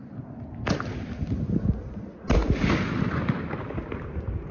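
Consumer aerial firework shells bursting. A sharp bang comes about a second in and a louder bang about two and a half seconds in. Each bang is followed by scattered crackling and a fading echo.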